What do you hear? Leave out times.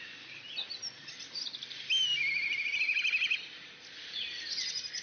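Small songbirds singing: quick repeated chirps.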